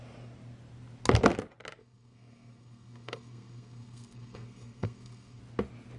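Small metal pliers clicking and tapping against a dry erase marker's plastic tip while gripping the nib to pull it out. A quick cluster of clicks about one and a half seconds in is the loudest part, followed by scattered single clicks, over a steady low hum.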